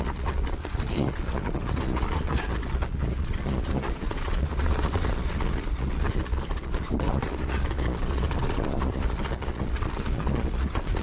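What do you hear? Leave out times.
Mountain bike on a fast singletrack descent: wind rumbling over the rider-mounted microphone, with the tyres rolling over dirt and the bike clattering and rattling over roots and bumps.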